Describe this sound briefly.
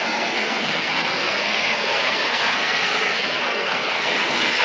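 Waterfalls and stream cascades rushing over rock.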